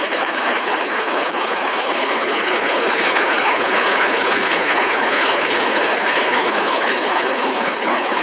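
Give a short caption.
Freight train of open-top hoppers, tank cars and covered hoppers rolling past close by: steel wheels clattering over the rail joints and the cars rattling.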